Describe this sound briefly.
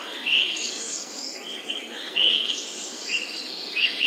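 Dense chorus of many songbirds chirping and trilling at once, unbroken.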